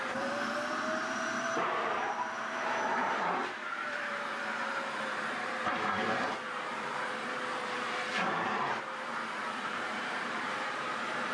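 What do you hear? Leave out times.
SHARP EC-KP7F-A canister vacuum cleaner running at suction, its nozzle pulling at loose skirt fabric.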